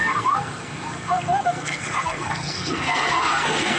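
Small waves washing onto a sandy shore, one wash swelling near the end, with many short high calls sounding over the water.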